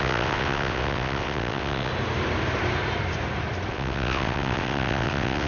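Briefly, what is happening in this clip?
Steady street traffic noise: passing vehicle engines with a constant low rumble.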